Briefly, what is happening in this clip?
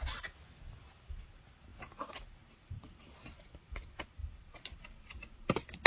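Paper postcards and envelopes handled by hand: faint rustling and sliding of card, with irregular small taps and clicks as pieces are picked up and set down.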